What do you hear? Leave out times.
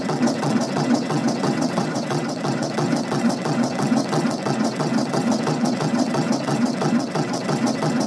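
Decor two-colour automatic rhinestone machine running a design: a fast, steady mechanical clatter as its head picks up and places hotfix rhinestones from the spinning hoppers.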